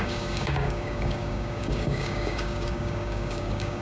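A few light taps and ticks over a faint steady low hum: one sharper tap near the start, then a few softer ones about halfway through.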